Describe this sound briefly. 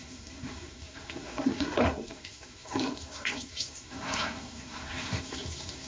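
Tap water running while a shampooed bag is rinsed under it, with splashes and knocks of handling.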